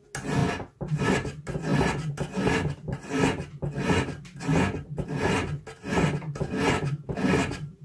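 Hand file scraping across the steel tip of a screwdriver held in a bench vise, sharpening it to an edge: a run of even, separate rasping strokes, about one every half second to second, each cut in one direction with a short gap as the file is lifted back.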